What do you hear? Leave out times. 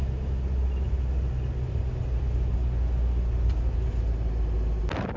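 Steady low rumble of a 30-seat coach's engine and road noise heard from inside the moving bus.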